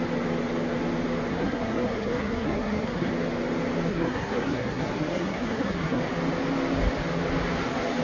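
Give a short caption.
Steady hum of a bee wintering room, the wintering colonies and the room's ventilation fans together.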